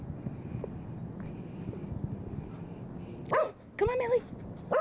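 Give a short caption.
A dog barking in short sets.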